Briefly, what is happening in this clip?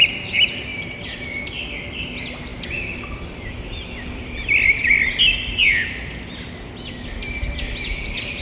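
A recording of birdsong: many small birds chirping and trilling in quick bursts over a faint steady hum.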